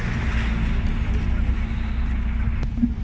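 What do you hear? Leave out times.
Mercedes-Benz Citaro city bus engine running steadily at low speed as the bus manoeuvres on packed snow.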